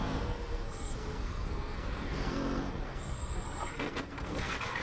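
Motorcycle riding at speed through city traffic: the engine runs under steady wind and road noise, with the sound of surrounding cars and trucks.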